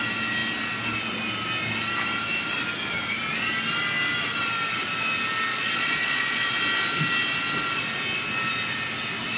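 Blade mCX2 coaxial micro RC helicopter in flight, its small electric motors and rotors giving a steady high-pitched whine. The pitch dips and comes back up about three and a half seconds in, and again more gently a few seconds later, as the throttle changes.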